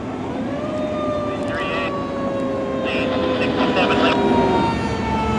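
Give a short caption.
Fire apparatus mechanical siren winding up quickly and coasting down slowly in pitch, over and over.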